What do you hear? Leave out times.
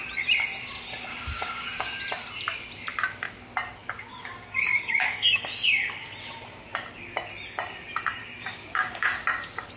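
Birds calling in quick repeated chirps and trills, with occasional sharp clinks and knocks.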